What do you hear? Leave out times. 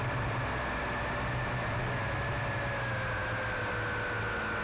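Quadcopter's electric motors and propellers whining steadily in flight, picked up loud by its own onboard camera, over a low rumble.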